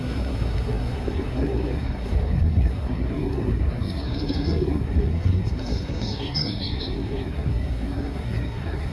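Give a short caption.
City street ambience: a steady rumble of traffic.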